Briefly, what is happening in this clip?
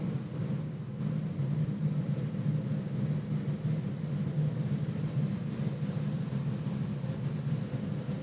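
Heavy crane's engine running at a steady speed: a continuous low drone with a faint high whine above it.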